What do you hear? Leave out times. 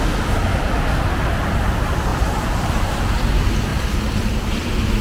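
City road traffic.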